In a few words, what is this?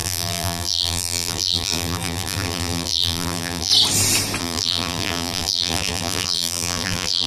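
bird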